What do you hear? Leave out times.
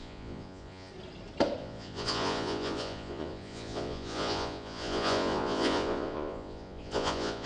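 Plastic cups being shuffled and set down on a tabletop.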